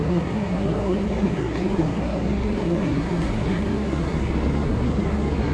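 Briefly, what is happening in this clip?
Scania L94UB single-deck bus under way, heard from inside the passenger saloon: the rear-mounted five-cylinder diesel and driveline give a steady low drone over road noise, with whining tones that rise in pitch several times as the bus gathers speed.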